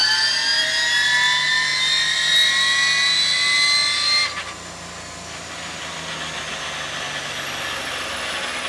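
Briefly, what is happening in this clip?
Electric drive motor of the SCR1 race car whining on a chassis dyno during a full-power pull: the whine climbs steeply in pitch and levels off.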